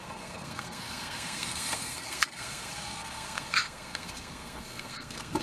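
A car idling close by, a steady low rumble, with a few sharp clicks and taps at the car's side.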